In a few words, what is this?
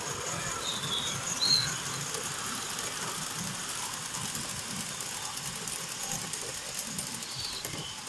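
bird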